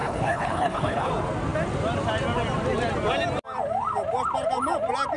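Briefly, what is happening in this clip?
Police siren wailing rapidly up and down over street noise.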